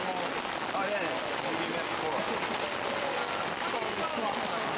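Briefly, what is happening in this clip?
Heavy rain falling on wet pavement, a steady hiss, with voices talking in the background.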